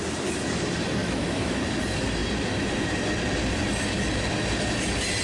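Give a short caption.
Freight cars (tank cars and covered hoppers) rolling past close by: a continuous rumble of steel wheels on the rails, broken by repeated clacks as the wheel sets cross rail joints.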